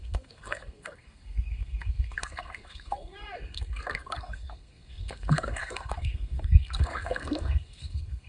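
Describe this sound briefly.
Egret colony calling.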